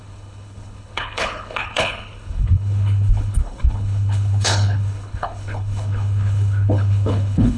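Footsteps of someone walking through an empty house: a few light taps and clicks, a low steady hum setting in, then heavier footfalls on bare wooden stair treads starting near the end.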